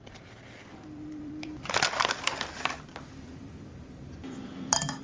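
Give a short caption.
Kitchenware clattering in a quick run of knocks.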